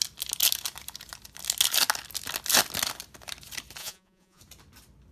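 Plastic-foil wrapper of a Donruss Optic football card pack being torn open and crinkled in the hands, a dense crackle that stops about three and a half seconds in.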